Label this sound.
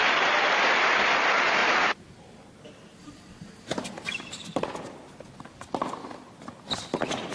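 tennis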